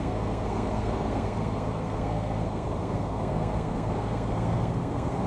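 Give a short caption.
Cessna 150's Continental O-200 four-cylinder engine and propeller droning steadily in flight, heard inside the cockpit.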